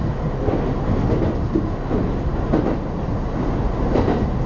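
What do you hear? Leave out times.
Electric commuter train running steadily, heard from inside the front car: a continuous low rumble of wheels and running gear, with scattered wheel clicks over the rails, as it crosses a steel truss bridge and runs on onto plain track.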